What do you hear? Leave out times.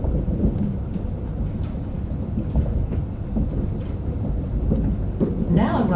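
Low, steady rumble of an Alstom X'Trapolis electric suburban train heard from inside while running.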